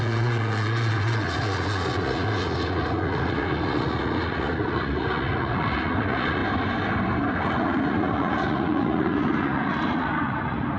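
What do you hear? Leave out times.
Jet Waco biplane in flight, its Pratt & Whitney R-985 radial engine and propeller running together with a GE CJ610 jet engine.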